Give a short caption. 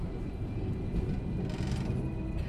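Hong Kong double-decker tram running along its street track, heard from inside on the upper deck: a steady rumble of wheels on rail, with frequent clicks and rattles from the car body and a thin high whine now and then.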